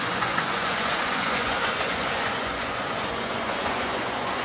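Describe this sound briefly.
Two-car OO gauge Class 101 DMU model running along the track: a steady motor whirr, with the wheels clicking over rail joints now and then.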